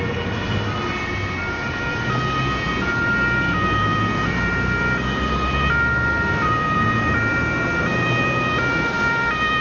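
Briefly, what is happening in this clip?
German two-tone emergency-vehicle sirens (Martinshorn), several sounding at once at different pitches, each stepping back and forth between a high and a low note.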